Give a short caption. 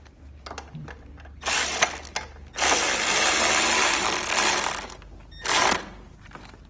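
Cordless electric ratchet with a 3/8-inch socket running in short spurts, driving bolts back in to refasten an engine's cover shroud. Several separate runs.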